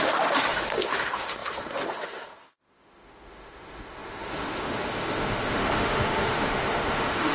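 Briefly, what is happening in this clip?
Steady wash of lake waves on a shore.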